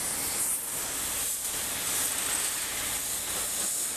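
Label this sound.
spray gun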